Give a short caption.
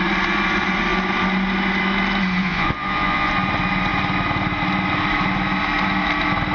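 Race car running at track speed, heard from a camera mounted under the car beside the rear wheel: engine note mixed with wind and road noise, its pitch rising and falling with the revs.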